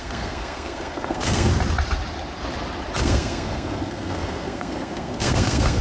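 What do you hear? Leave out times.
Aerial fireworks shells bursting overhead.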